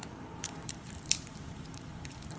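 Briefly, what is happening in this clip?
Scattered light clicks and crinkles from hands handling a steel-bracelet G-Shock watch still wrapped in clear protective plastic film.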